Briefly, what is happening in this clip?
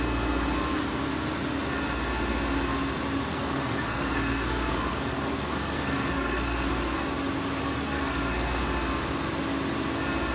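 CNC milling machine cutting stainless steel: the spindle and cutter run steadily, with flood coolant spray and an air blast hissing over the cut.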